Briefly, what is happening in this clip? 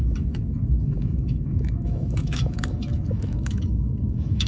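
A small hand landing net being swept through shallow water among rocks, with scattered small splashes and clicks, over a steady low rumble.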